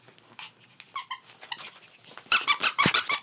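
Squeaky dog toy being chewed by a Chihuahua puppy: a couple of faint squeaks, then a quick run of about seven loud, sharp squeaks in the second half.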